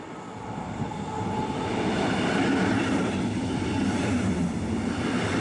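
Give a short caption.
Double-deck Regional-Express train running through the station at speed without stopping. Wheels on rails swell in as it approaches.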